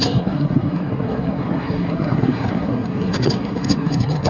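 Light clicks and taps from handling a replacement phone battery on a work mat, its adhesive strips pressed down with a rubber hand roller; one sharper tick about three and a half seconds in.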